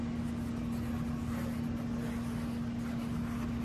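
A steady, unchanging hum with a constant noisy rumble underneath, from a machine running in the room.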